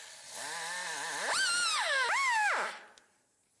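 Power drill spinning a small abrasive sanding disc against a starter cable's metal terminal tab to clean it. The motor whine rises and falls in pitch twice as the trigger is worked, then winds down about three seconds in.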